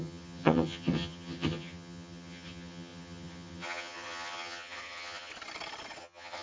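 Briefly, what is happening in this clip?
A few light knocks as brushes are handled on a wooden bench top.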